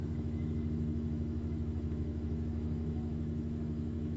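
Steady low electrical hum with faint hiss: the background noise of the recording setup, with no other sound.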